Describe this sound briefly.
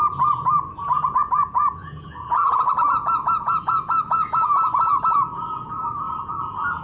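Several zebra doves (perkutut) singing, their rapid staccato cooing trills coming in repeated overlapping bursts.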